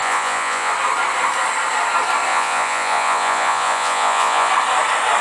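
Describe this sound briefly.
OO gauge model of a Bulleid Merchant Navy class 4-6-2 steam locomotive running steadily along the track, its DCC sound decoder playing steam locomotive sounds through a small speaker over the noise of the motor and wheels on the rails.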